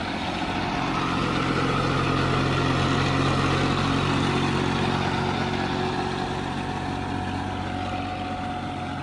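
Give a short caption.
A 2002 Massey Ferguson 1035 tractor's three-cylinder diesel engine running under load as it pulls a sand-laden trailer up a sandy slope, its drone swelling and easing.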